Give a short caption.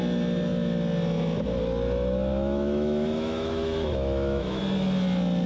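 2015 Yamaha R1's crossplane inline-four engine, heard onboard.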